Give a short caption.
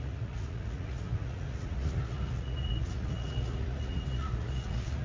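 Steady low background rumble.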